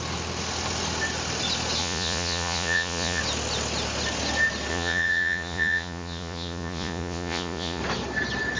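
Park toy train running past close by: a steady low hum from the locomotive, with the wheels clicking over the rail joints in the second half.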